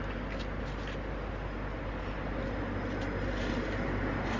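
Steady street traffic noise, with a constant low hum and a few faint clicks, growing a little louder near the end.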